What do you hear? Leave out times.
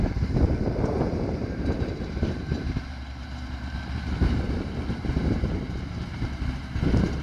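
Tractor engines and a towed potato harvester running steadily in the field, mixed with gusty wind buffeting the microphone.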